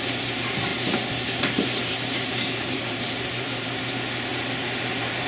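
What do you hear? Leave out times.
People settling in at a table.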